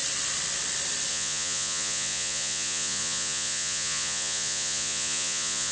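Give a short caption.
Belt grinder running, its abrasive belt sanding a wooden hammer handle against the contact wheel: a steady high hiss over the machine's even whine.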